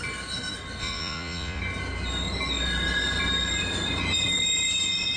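Caltrain commuter train's passenger cars rolling past with a high squeal of several steady tones from the wheels, over a low rumble.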